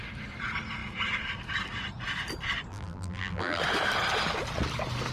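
Spinning reel being cranked as a hooked largemouth bass is reeled toward a canoe, with water splashing around the line. About three seconds in there is a louder, rougher splash as the fish thrashes at the surface.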